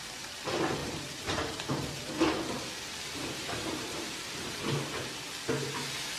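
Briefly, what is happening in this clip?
Fried rice and egg sizzling in a hot nonstick frying pan, a steady hiss.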